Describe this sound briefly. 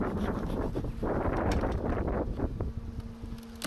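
Steady hum of a strong honeybee colony in an opened hive, with scattered clicks and knocks of frames being handled.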